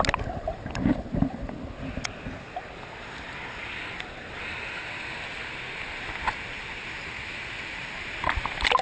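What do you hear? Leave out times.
Running stream water heard through a camera sealed in a plastic bag as it is dunked and handled in the water.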